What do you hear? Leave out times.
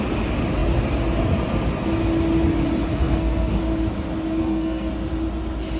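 An ICE T (Class 411) electric multiple unit rolls into the station and slows to a stop. Its wheels rumble on the rails under steady whining tones that shift in pitch as it slows.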